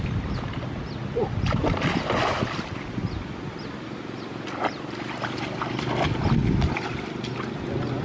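Water sloshing and splashing, with scattered light knocks and wind on the microphone.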